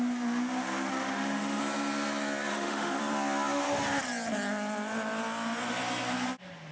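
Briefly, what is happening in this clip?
Rally car engines revving hard, the pitch climbing through each gear and dropping at every change, with tyre squeal. Three clips are cut together.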